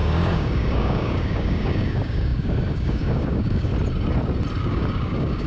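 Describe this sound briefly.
Motorcycle engine pulling away at low speed on a dirt and gravel track.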